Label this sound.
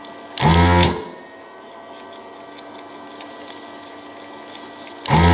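desoldering gun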